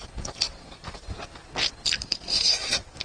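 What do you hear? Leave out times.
Close-miked chewing of crispy fried chicken: many short, irregular crunches and crackles as the fried skin breaks between the teeth.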